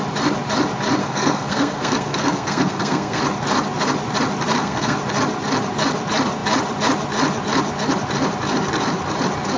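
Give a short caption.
Milling machine face-milling a 6061 aluminium plate.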